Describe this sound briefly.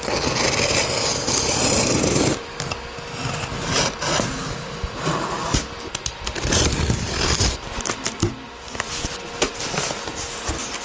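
Snap-off utility knife slicing through the packing tape on a cardboard box.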